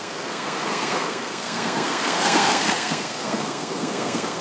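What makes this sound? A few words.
ocean waves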